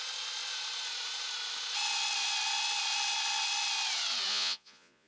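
Craftsman cordless drill driving a four-inch lag screw, set through a two-inch wooden dowel, into the end of a wooden fence rail: a steady motor whine that steps up about one and a half seconds in, falls in pitch just before it stops, and cuts off suddenly about four and a half seconds in.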